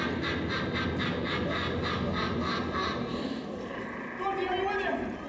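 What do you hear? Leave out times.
A witch's amplified cackling laugh, a long run of rapid, evenly spaced pulses.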